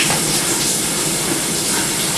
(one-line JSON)
{"title": "Colorado Ave, Boulder, CO - Inside The Bathroom", "date": "2013-02-04 12:15:00", "latitude": "40.01", "longitude": "-105.25", "altitude": "1614", "timezone": "America/Denver"}